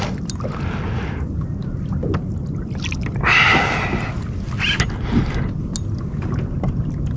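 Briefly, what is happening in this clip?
Water gurgling and sloshing against a plastic fishing kayak's hull, with a steady low rumble and a few short, louder sloshes.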